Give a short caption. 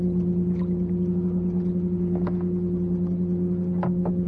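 A steady low hum runs throughout, with a few light splashes as a hand dips and swishes in the water beside a kayak.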